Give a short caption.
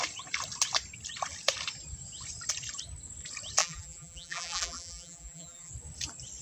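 Bare feet squelching in wet mud and brushing through wet grass and weeds, with many scattered clicks and rustles over a low rumble.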